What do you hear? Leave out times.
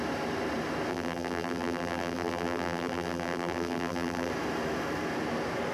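CNC lathe turning a metal part: the spinning chuck and the cut make a loud, steady mechanical running sound.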